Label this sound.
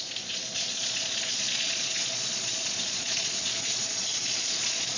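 bathtub filling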